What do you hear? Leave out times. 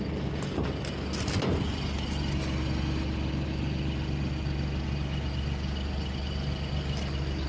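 A small hatchback's engine idling steadily, with sharp clunks of car doors and latches being opened and shut.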